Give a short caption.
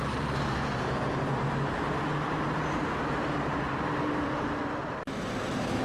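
Steady traffic on a busy multi-lane city road: engines and tyres of passing cars and trucks.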